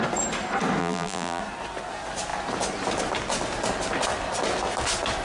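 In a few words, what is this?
footsteps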